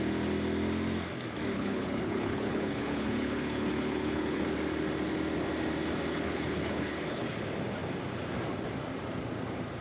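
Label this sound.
motorcycle engine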